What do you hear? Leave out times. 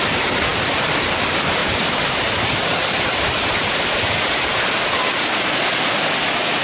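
A waterfall: water pouring over rock into a pool, giving a steady, even hiss that does not change.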